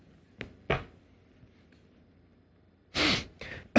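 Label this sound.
sigh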